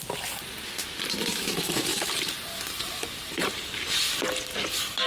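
Chopped watermelon tipped from a metal bowl into a large aluminium cooking pot and stirred with a spatula: scattered clinks and knocks of metal and utensil against the pot over a wet scraping stir. Near the end a short pitched call cuts in.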